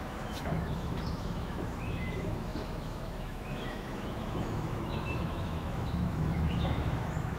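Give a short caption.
Small birds chirping in many short calls over a low rumble.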